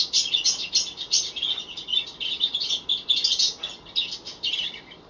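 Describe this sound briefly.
Recorded birdsong played back on a smartphone: many quick, high chirps and tweets in rapid runs, with only brief gaps.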